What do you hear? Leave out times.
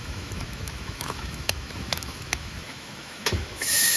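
Wood fire crackling in a fire pit with scattered pops.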